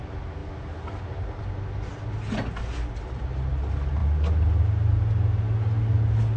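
A plastic liftgate trim panel being pressed into place, giving a few sharp clicks and knocks. A low, steady motor hum swells about halfway through and stays loudest.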